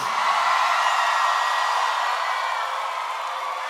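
Concert crowd cheering and screaming, easing off slightly over the seconds.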